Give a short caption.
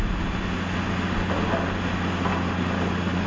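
Heavy diesel engine of a construction machine running.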